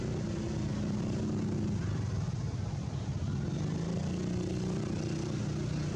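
Steady drone of a running motor-vehicle engine, its pitch wavering slightly, over a constant background rumble.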